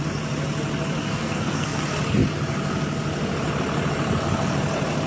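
Steady engine hum of a vehicle heard from inside the cabin, with one short knock about two seconds in.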